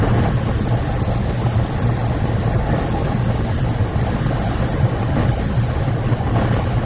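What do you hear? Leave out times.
Reciprocating spindle sander running with a steady motor hum, its sanding drum rubbing against the edge of a wooden fretwork panel held against it.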